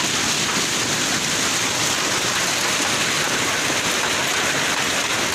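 Hail and rain pelting down hard onto a paved yard during a hailstorm: a loud, steady hiss that does not let up.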